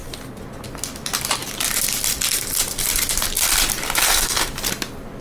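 A foil baseball card pack being torn open and crinkled by hand: a run of crackling that builds and peaks just before four seconds in, then dies away.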